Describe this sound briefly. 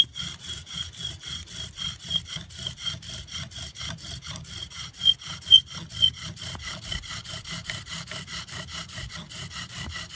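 Bow drill at work: the wooden spindle grinds in the hearth board in steady back-and-forth strokes of the bow.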